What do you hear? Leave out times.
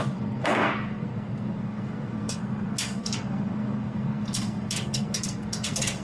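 Scattered metal clinks and knocks from a radiator and its mounting hardware being handled and fitted into a welder's sheet-metal radiator shroud.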